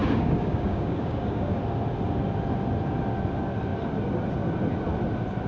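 A 66 series subway train running at speed, heard from inside the car. A train passing on the next track rushes by and ends about half a second in, leaving the steady rumble of the running train with a faint steady whine.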